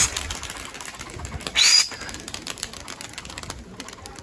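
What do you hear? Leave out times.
A flock of young racing pigeons taking off together.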